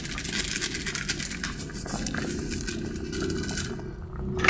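Pot of sinigang broth simmering on a gas burner: a steady soft bubbling hiss with faint irregular ticks. A small seasoning packet crinkles near the start, and there is a light knock near the end.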